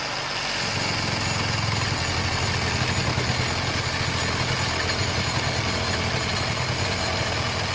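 Batavia 18 V cordless reciprocating saw running steadily while sawing through a thick wooden plank clamped in a vise. The sound of the blade in the wood grows heavier about a second in.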